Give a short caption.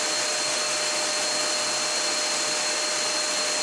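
Housmile handheld UV-C bed vacuum, a 400-watt unit, running steadily: even motor and airflow noise with a constant high whine.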